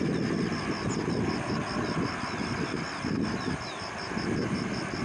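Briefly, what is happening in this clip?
Jet engines of a Boeing 737-800 (CFM56-7B turbofans) running at low power as the airliner rolls along the runway after landing. Repeated gusts of wind buffet the microphone and are the loudest peaks.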